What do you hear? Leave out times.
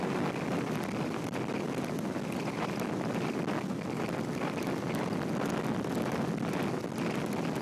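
Loud, steady wind rush buffeting a handlebar-mounted camera's microphone on a road bike moving at speed.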